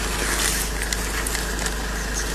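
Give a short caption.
Safari vehicle's engine idling steadily, with a few short rustles and knocks over it.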